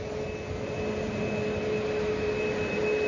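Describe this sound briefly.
Boeing 737 MAX 8's CFM LEAP-1B turbofan engines.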